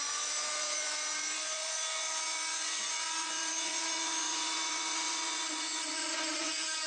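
Rockwell oscillating multi-tool running with a loud, steady, high-pitched whine. Near the end its pitch sags and wavers as the blade is pressed against the wood paneling to start cutting.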